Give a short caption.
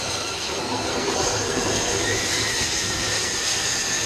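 F-35C's single Pratt & Whitney F135 turbofan whining at low power while the jet taxis.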